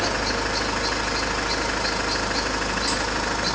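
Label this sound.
car engine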